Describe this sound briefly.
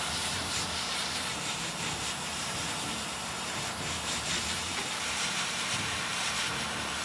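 Airbrush spraying lacquer paint onto a plastic model, a steady loud hiss of air.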